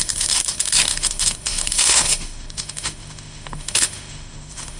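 Foil trading-card pack wrapper being torn open and crinkled by hand, in several short bursts with the loudest about one and two seconds in.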